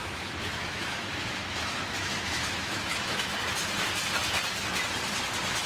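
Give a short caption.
Loaded freight train tank cars rolling past: a steady rumble of steel wheels on rail with a continual clickety-clack of wheels over the rail joints.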